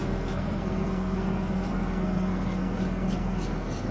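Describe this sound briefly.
Diesel engine running steadily, heard from inside the machine's cab, with light rattles and clicks.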